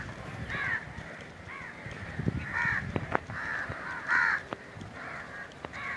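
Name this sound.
crow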